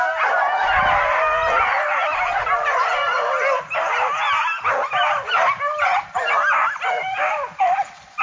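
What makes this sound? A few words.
beagle pack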